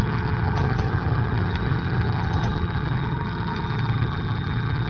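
Robinson R22 helicopter in flight, heard from inside the cockpit: a loud, steady drone of engine and rotor with a strong low hum.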